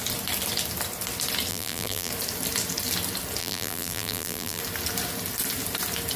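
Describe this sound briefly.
Stuffed snake gourd pieces shallow-frying in oil in a nonstick pan.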